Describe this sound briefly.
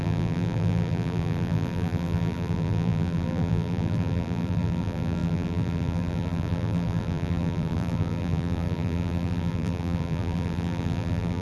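Diesel engine of a Class 150 Sprinter diesel multiple unit running steadily under power as the train pulls away from a station, heard from inside the carriage, with wheel and track noise.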